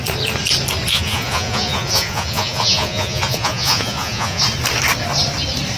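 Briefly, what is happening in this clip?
Rabbits chewing and nibbling fresh green leafy stems close up.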